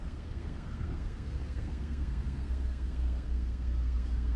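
City road traffic: a steady low rumble of passing vehicles over an even hiss, getting slightly louder toward the end.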